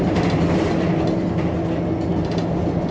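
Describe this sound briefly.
Interior ride noise of a 2007 Blue Bird Xcel 102 CNG transit bus under way: its John Deere 8.1G natural-gas engine and Allison 2000 transmission running with a steady hum, over road noise and cabin rattles.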